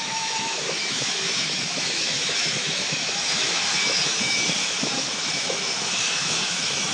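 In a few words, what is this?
jet engine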